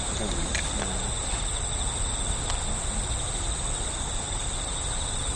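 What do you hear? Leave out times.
Steady outdoor night ambience: a low rumble under a constant high-pitched ringing, like a thin insect chorus.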